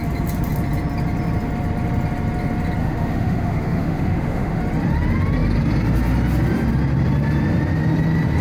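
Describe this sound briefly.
MAN 18.220 single-deck bus heard from inside the passenger saloon.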